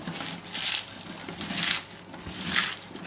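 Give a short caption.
Salted shredded white cabbage being squeezed and kneaded by hand so that it starts to release its juice for sauerkraut.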